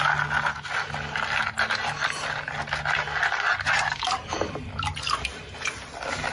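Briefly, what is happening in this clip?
Water sloshing and swishing as a plastic gold pan of river gravel is shaken and swirled under water in a tub, washing off the lighter sand and mud to work down to the black sands.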